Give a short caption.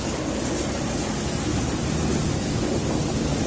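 Multicrop thresher running steadily under load while threshing mung beans, a loud continuous mechanical drone.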